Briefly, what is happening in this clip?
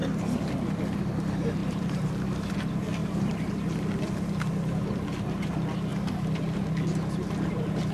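Portable fire pump's small engine running steadily with an unbroken low drone, the pump feeding hose lines from a water tank.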